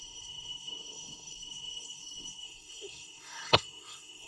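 Steady high-pitched insect drone with a single sharp click about three-quarters of the way through.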